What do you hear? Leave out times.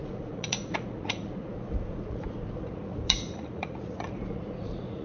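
Box-end wrench clinking on the hold-down bolt and metal lid of a canister oil filter as the bolt is snugged down: irregular sharp metallic clinks.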